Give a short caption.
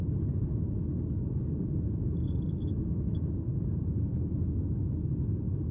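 Steady, loud rumble of a Boeing 737-800's CFM56-7B turbofan engines at climb thrust, heard inside the cabin just after takeoff.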